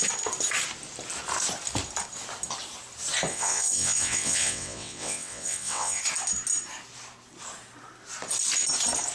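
A small dog and a large dog play-wrestling, with dog vocal noises coming in three loud bouts: at the start, about three seconds in, and about eight seconds in.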